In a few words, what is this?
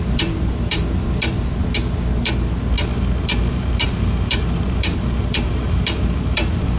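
clock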